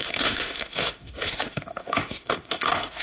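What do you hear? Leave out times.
Cardboard product box being torn open by hand: paper and the flap's seal tearing.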